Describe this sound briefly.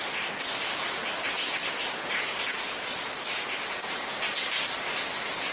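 A steady, even hiss with scattered light ticks, unchanging throughout.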